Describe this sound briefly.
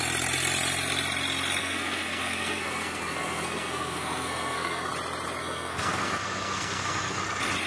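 Tractor engine running.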